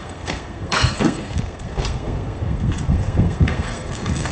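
Handling noises as a brush cutter's aluminium drive shaft is picked up and moved about on cardboard, with a sharp knock about a second in and smaller scrapes and taps after.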